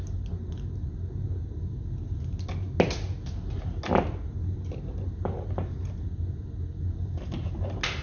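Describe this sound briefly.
Insulated solid copper house wires being pulled out of a plastic electrical box and straightened, scraping and clicking against the box and each other in scattered bursts.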